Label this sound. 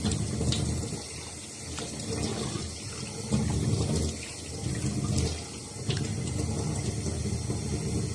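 water tap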